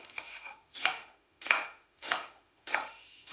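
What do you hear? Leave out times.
Kitchen knife chopping taro leaf stalks on a wooden cutting board.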